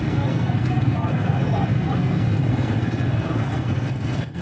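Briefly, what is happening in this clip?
Busy street traffic: motorcycle and car engines running close by, rising and falling in pitch now and then, with short horn toots several times over the steady background of crowd voices.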